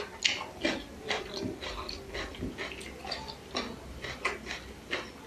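Close-miked chewing and lip smacking while eating biryani by hand: a quick run of short wet smacks and clicks, about three a second.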